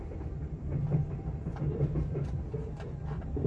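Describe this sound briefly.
Running noise of a 24-series sleeper coach heard from inside the cabin: a steady low rumble of wheels on rail with scattered sharp clicks as the wheels pass over rail joints and points.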